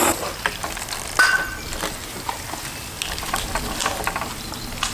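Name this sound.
gas torch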